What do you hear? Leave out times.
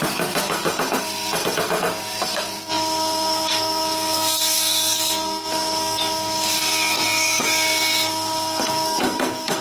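Pine mortise-and-tenon joints being knocked home with a wooden mallet.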